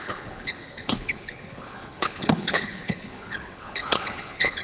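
Badminton rackets striking the shuttlecock during a fast rally: a string of sharp, irregular cracks, sometimes two in quick succession.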